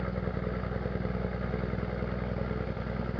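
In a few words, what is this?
tractor engine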